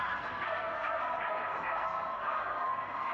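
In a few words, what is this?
dog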